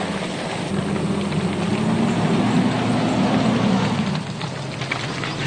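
Four-wheel-drive SUV engine pulling under load up a rutted dirt track, its note swelling in the middle and easing off about four seconds in. Near the end come short knocks and rattles as the vehicle works over the ruts.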